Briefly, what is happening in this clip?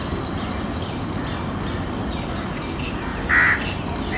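Crows cawing: short, harsh calls in scattered clusters, a few at a time, over a steady high hiss.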